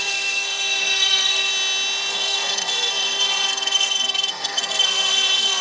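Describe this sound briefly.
Shaper Origin handheld CNC router's spindle running at speed as its 1/4-inch bit cuts an inside shape in wood.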